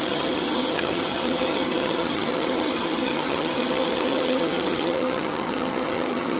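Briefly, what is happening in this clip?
TIG welding arc tacking a steel travel-limiter bracket.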